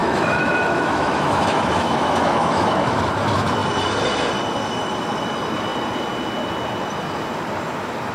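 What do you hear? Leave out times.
Siemens Avento tram-train rolling past on curved track, swelling as it passes close and fading as it moves off, with several short high wheel squeals while it is near.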